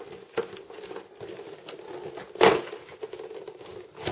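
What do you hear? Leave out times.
Cardboard box and clear plastic packaging rubbing, scraping and crackling as a Logitech retail box is worked open and its plastic tray slid out of the sleeve.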